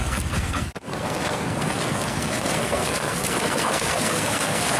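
Dogs and people wading through shallow water, splashing and sloshing, over a steady rushing background of water and wind. A brief dropout about a second in.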